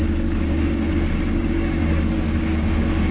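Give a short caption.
Claas Challenger 95E rubber-tracked tractor's diesel engine working steadily under load as it pulls a nine-furrow plough. The drone changes suddenly in loudness and pitch several times as the shots change.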